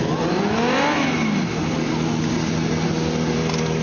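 A sport motorcycle engine revving up for about a second and then dropping back, over the steady running of other engines.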